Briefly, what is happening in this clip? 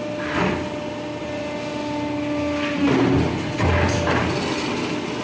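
A 100-ton roller cutting press for EPE foam sheet runs with a steady hum.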